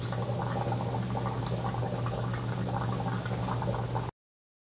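A steady low hum under a bubbling, gurgling liquid sound, cut off abruptly a little over four seconds in.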